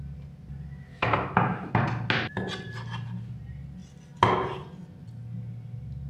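Knife cutting into a roast chicken on a board: five quick cuts within about a second and a half, then one more cut a couple of seconds later.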